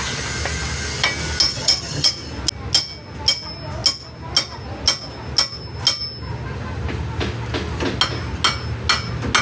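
Hammer striking steel in a steady series, about two blows a second, each with a short high ring. After a pause of about two seconds a few more blows follow near the end, over a low steady hum.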